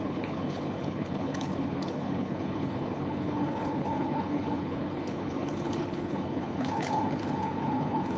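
Steady room hum with scattered faint plastic clicks from a Rubik's Cube being turned, the clicks coming more often near the end.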